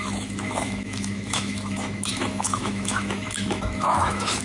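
A man chewing a mouthful of beef pulled off the bone, lips smacking: soft, scattered wet clicks, with one louder mouth sound about four seconds in.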